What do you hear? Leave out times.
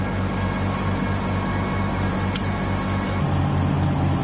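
Oliver 1650 tractor engine running steadily and smoothly on a test run, to see whether coolant is getting into its oil.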